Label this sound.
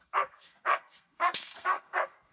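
dog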